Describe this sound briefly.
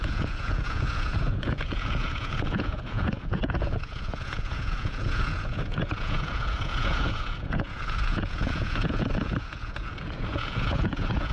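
Atomic alpine skis carving fast down groomed snow: edges scraping and chattering in quick, irregular strokes over a constant rush. Wind buffets the microphone throughout.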